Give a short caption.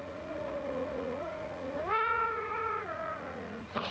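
Angry black-and-white alley cat yowling.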